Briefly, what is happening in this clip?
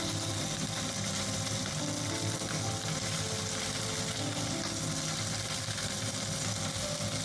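Mirin-marinated Greenland halibut fillets sizzling in oil in a nonstick frying pan, with a few sharp clicks as the spatula and tongs tap the pan and fish.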